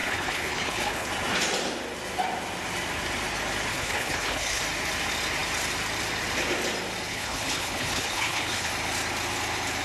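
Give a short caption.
A vehicle engine running steadily.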